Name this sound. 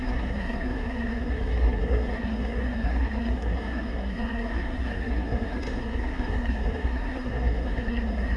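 motor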